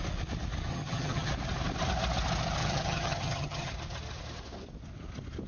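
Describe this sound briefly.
Single-engine light aircraft's piston engine and propeller running steadily close by as the plane taxis.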